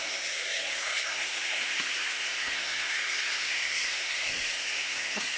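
Steady, even outdoor background hiss with a few faint ticks.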